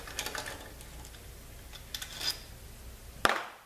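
Hand ratchet clicking in short runs while backing out valve body bolts, with one sharper, louder click about three seconds in.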